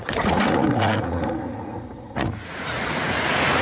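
Spinning reel being cranked: a low, even whir for about a second and a half, opening with a few light clicks. A sharp knock follows, and then surf and wind noise that grows louder.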